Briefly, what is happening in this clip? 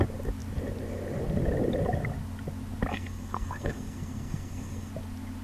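Muffled underwater sound picked up by a diver's camera: uneven rumbling, gurgling bursts and scattered sharp clicks over a steady low hum.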